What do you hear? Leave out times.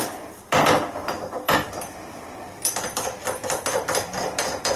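Steel hold-down clamps, studs and nuts being handled and tightened on a milling machine table to hold down a plastic lid: irregular metal clinks, knocks and scrapes, with a few sharper knocks among them. The mill's motor is not running.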